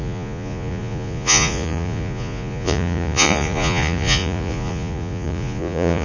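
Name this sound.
utensil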